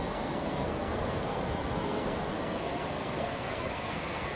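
Steady rush of ocean surf washing up the beach, with wind rumbling on the microphone.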